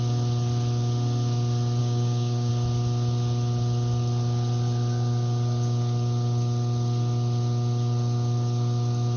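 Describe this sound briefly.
Steady electrical hum with a stack of evenly spaced overtones and a high hiss underneath, unchanging throughout.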